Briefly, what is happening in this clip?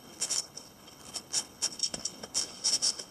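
Metal clicks from a steel AK47 CCCP semiautomatic folding knife as its lock and blade are worked by hand.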